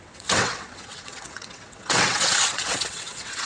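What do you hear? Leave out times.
A banana plant's stalk cracking as a bunch of green bananas is pulled down and torn loose.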